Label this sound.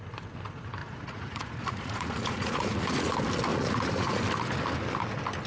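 horse hooves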